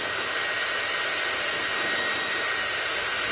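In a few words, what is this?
hair dryer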